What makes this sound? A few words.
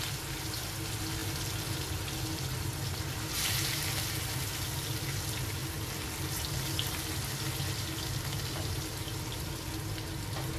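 frying chicken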